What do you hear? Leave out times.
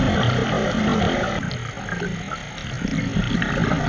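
Scuba regulator breathing heard underwater.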